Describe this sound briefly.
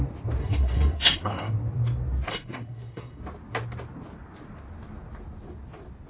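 Irregular knocks, clicks and clunks of metal as the BMW E60's one-piece exhaust system is shifted back under the lifted car.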